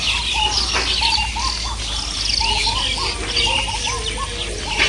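Several birds calling together: many short chirping notes repeated over and over, with higher twittering above them.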